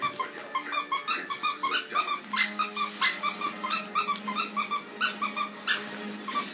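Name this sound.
squeaky toy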